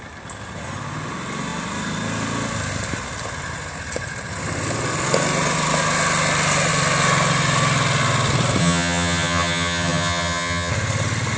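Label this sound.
utility vehicle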